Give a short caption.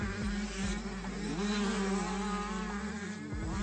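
Several 65cc two-stroke motocross bikes revving hard on the throttle and riding past. Their engine notes rise and fall over and over as they accelerate, shift and back off.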